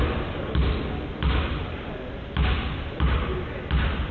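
A basketball dribbled six times on a hardwood court: a player's bounces at the free-throw line before the shot. The bounces come at a steady pace, with a slightly longer pause after the third.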